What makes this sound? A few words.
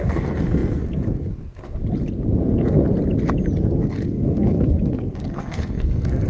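fish splashing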